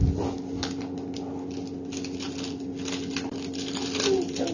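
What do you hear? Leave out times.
Small plastic seasoning packet being torn open and crinkled by hand.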